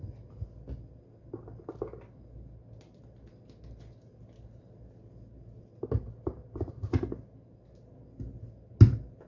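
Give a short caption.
Small clicks and rustles from handling a wooden watch box.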